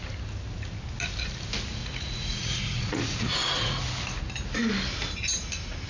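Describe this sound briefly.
Cutlery clinking and scraping against china plates during a meal, a handful of separate light clinks over a quiet room hum.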